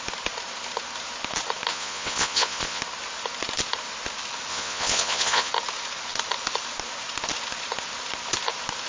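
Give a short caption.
Sharp clicks and taps of plastic model kit work: hobby nippers snipping small plastic parts and plastic pieces clicking against a plastic parts tray and wooden desk. The clicks are scattered.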